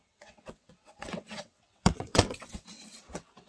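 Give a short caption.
Cardboard box being cut and picked open by hand: irregular sharp clicks, taps and scrapes.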